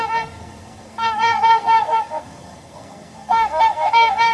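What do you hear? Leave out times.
Trumpeter swans honking.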